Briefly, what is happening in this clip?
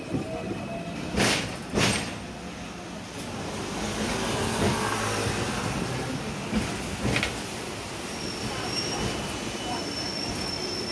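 Hong Kong double-decker electric tram running along the street, heard from its upper deck: a steady rumble and rattle of the car.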